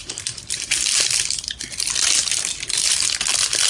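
Food wrapping crinkling and rustling as it is handled, in uneven crackly bursts that grow loudest near the end.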